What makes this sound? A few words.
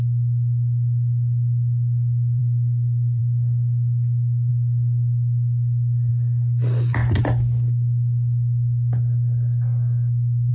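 hum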